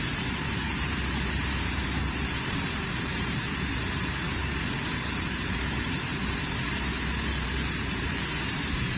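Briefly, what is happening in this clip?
Rotary liquid bottle filling machine running steadily: a continuous mechanical hum mixed with the hiss of running water.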